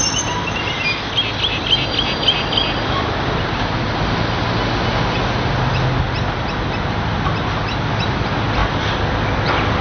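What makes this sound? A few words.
tram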